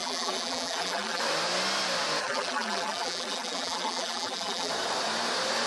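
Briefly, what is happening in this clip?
A Buick 3800 Series II V6 engine is started.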